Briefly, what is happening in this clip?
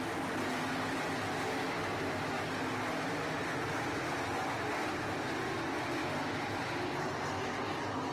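A pack of dirt-track race cars running laps together, loud and continuous. Several engines overlap, their pitch rising and falling as the cars go by.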